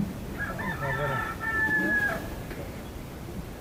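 A rooster crowing once, faintly, the call lasting about a second and a half.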